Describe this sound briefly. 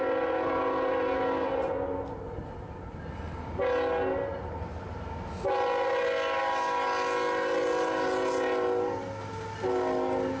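Diesel locomotive air horn blowing several long blasts, with one short blast among them. After the horn, a passing double-stack intermodal train gives a steady rumble and clickety-clack of wheels on rail joints.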